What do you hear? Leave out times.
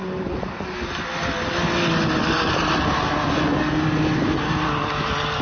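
Can-Am Maverick side-by-side's engine revving hard while the machine spins and slides in snow, its pitch swinging up and down with the throttle.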